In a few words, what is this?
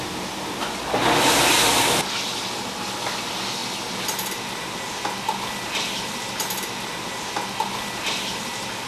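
kitchen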